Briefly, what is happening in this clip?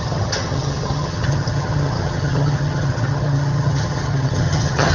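Eggs for an omelette sizzling and being stirred in a frying pan, with sharp clinks of a utensil against the pan.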